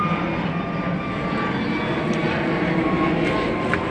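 Aircraft passing overhead: a steady engine rumble with a high whine that slowly drops in pitch.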